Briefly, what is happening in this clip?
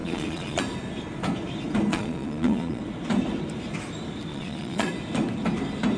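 Taiwan Railway E500 electric locomotives, unpowered and being hauled as freight, rolling slowly over the track: steel wheels clicking and clanking irregularly over rail joints and points, over a low rumble.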